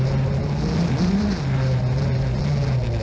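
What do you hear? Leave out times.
Rally car engine running hard on a special stage.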